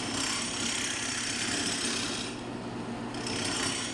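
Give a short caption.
Wood lathe running with a steady motor hum while a homemade gouge, made from a car piston pin, cuts a hardwood cumaru spindle: continuous dense cutting noise, broken by a few short pauses as the tool comes off the wood.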